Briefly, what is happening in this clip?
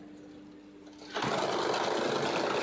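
Pallet wood chipper with a chain-plate feeder running with a steady hum and a few knocks as pallets ride the conveyor.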